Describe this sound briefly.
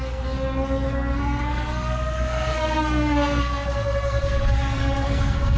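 Twin 2200 kV brushless motors and propellers on a Ritewing Nano Drak 28 RC flying wing whining overhead. The pitch swings up and down again and again as the plane passes and the throttle changes.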